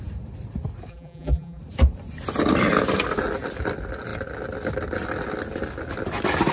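Two knocks as the quick-connect fuel line fitting is worked apart, then a steady patter of diesel fuel running out of the disconnected line and splashing down.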